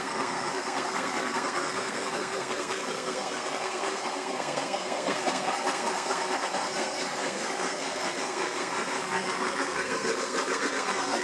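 Small handheld gas torch hissing steadily as its flame is swept over wet epoxy resin to burst the air bubbles on the surface.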